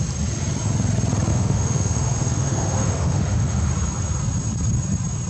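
Steady low outdoor rumble, with a thin, steady high-pitched tone above it and no distinct monkey calls.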